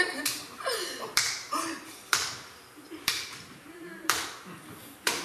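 A steady beat of sharp, clap-like strokes, about one a second.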